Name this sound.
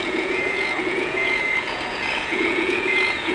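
reversing beeper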